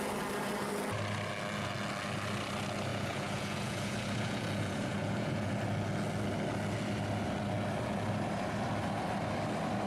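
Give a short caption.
Aircraft engines running steadily: an OH-6A Loach helicopter's turbine and rotor as it flies low overhead, mixed with the DC-3's propeller engines.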